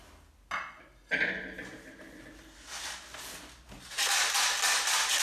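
A plastic bottle shaken in quick strokes, about four a second, near the end. Before that, two brief knocks as the bag and a plastic disc are handled.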